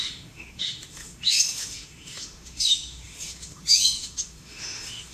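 Small birds chirping in short repeated phrases, about one every second, over faint background hiss.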